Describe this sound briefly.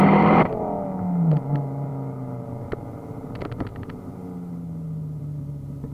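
Ford Focus ST 225's turbocharged 2.5-litre five-cylinder, heard at the exhaust tailpipe while driving.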